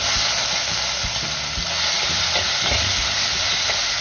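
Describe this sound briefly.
Crushed shallots, garlic and curry leaves sizzling in hot oil in a clay pot, stirred and scraped with a steel spoon as they sauté until their raw smell is gone.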